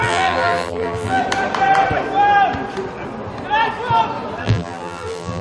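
Players shouting and calling to each other across a Gaelic football pitch in live play, with a few sharp thuds around one and a half seconds in and again near the end.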